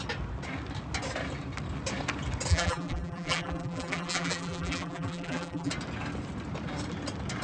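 Cruiser-style bicycle squeaking as it is pedalled: an uneven run of short squeaks and clicks, about one or two a second, over a low rumble of riding.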